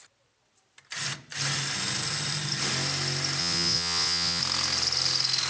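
Power drill spinning up with a short blip about a second in, then running steadily as its bit cuts a hole through the steel sheet metal of a pickup truck's bed wall.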